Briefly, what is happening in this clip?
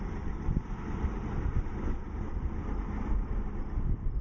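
Diesel semi truck pulling a refrigerated trailer driving slowly past at close range, its engine running steadily at low speed.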